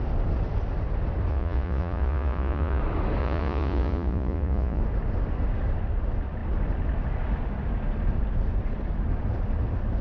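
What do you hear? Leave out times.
A car driving along a road: a steady low rumble of engine and tyre noise.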